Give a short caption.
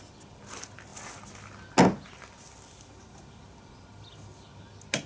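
Short wooden knocks as steam-bent timber cap strips and clamps are handled on a wooden bending form and table.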